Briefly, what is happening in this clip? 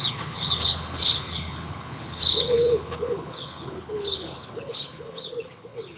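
Birds chirping outdoors.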